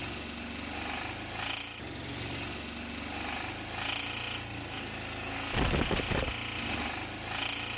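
A steady mechanical rattle like a running truck engine, with a short loud burst of noise about five and a half seconds in.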